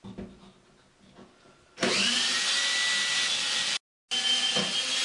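Cordless drill boring a pilot hole for a wall anchor, the motor whining steadily at speed for about two seconds. It breaks off abruptly, then runs again for about a second and a half.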